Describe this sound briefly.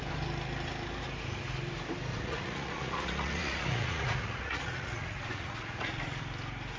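A metal ladle clinking and scraping against clay pots and a steel plate while paye is served, in short scattered knocks.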